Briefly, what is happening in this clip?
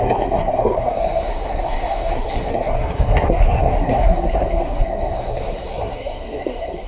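Scuba diver breathing through a regulator underwater.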